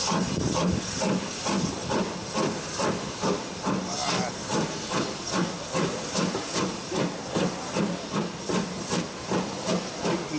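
Steam locomotive's exhaust chuffing at a steady beat, a little over two chuffs a second, over a constant hiss of steam, as it hauls its carriages along.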